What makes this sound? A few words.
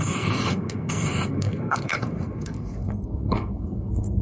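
angle grinder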